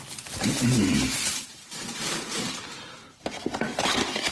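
Hands handling and opening a cardboard trading-card mega box: soft rubbing of cardboard, then a run of sharp clicks and taps from the box flaps near the end. A brief murmur of a voice comes about a second in.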